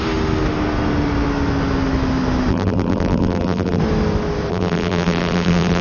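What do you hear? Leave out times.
Racing sidecar's Honda CBR600 inline-four engine, heard onboard at full throttle.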